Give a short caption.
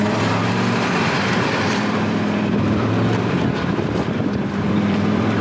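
Audi RS3's five-cylinder engine and HMS exhaust heard from inside the cabin, running at low, fairly steady revs while cruising slowly.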